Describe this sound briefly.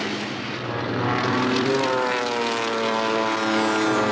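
Single-engine propeller light airplane flying past.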